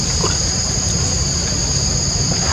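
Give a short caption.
Steady high-pitched insect chorus: two even drones that never break, over a low steady rumble.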